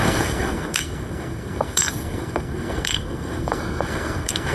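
A G2 manual locking hub being pulled off a truck's front axle and handled: a short scrape, then a handful of sharp metal clicks and clinks about a second apart, one ringing briefly.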